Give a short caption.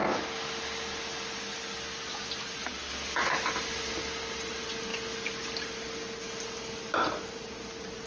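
Cast-iron skillet of bacon fat and flour hissing as liquid for red-eye gravy hits it.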